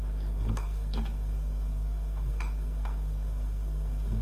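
A handful of short, sharp computer-mouse clicks, spaced irregularly, over a steady low electrical hum.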